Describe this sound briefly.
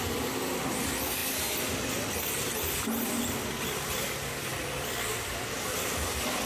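RC drift cars sliding around an indoor track: the hard tyres hiss and rasp on the smooth floor while the electric motors whine, rising and falling with the throttle. There are a few sharp clacks.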